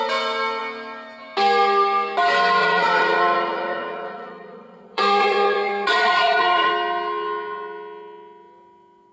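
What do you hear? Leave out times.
Wheel-mounted swinging church bells from a five-bell peal in F, cast by Angelo Ottolina of Bergamo in 1957, ringing a solemn peal.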